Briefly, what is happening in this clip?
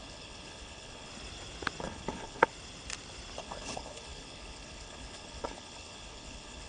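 Steady high-pitched chorus of night insects, with scattered small clicks and taps from hands handling a bamboo stick and string.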